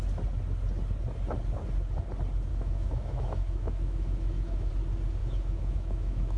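Heavy wind buffeting the microphone on the deck of a fishing boat under way, with the boat's engine running steadily underneath.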